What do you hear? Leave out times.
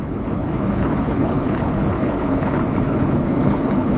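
Steady road and engine noise of a car driving along a paved road.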